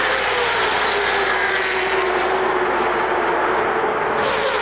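NASCAR stock cars' V8 engines running flat out on a race broadcast: a steady, loud drone whose pitch slowly falls.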